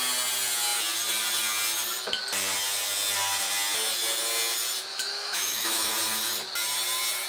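Angle grinder cutting through sheet steel with a cutting disc: a steady motor whine under a loud, harsh hiss, dipping briefly two or three times as the disc leaves the cut. Near the end the whine falls in pitch as the grinder winds down.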